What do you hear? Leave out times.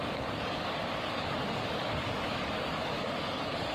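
Small waves breaking and washing onto a sandy shore, a steady rushing hiss of surf.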